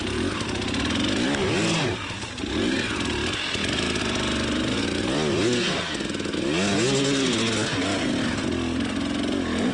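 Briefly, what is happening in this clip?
KTM XC 300 two-stroke dirt bike engine revving up and down over and over in short bursts of throttle as it climbs a rocky creek bed at low speed.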